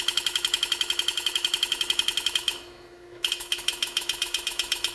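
Enset pneumatic engraving handpiece hammering a graver through metal at about ten strokes a second as it cuts a line. The strokes stop for under a second a little past halfway, then start again.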